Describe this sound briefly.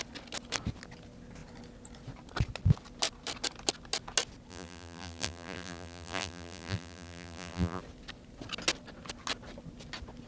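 Scattered small clicks, taps and light knocks of hands handling 3D-printed plastic robot-arm parts during disassembly, irregular and uneven in loudness. A faint steady hum runs underneath.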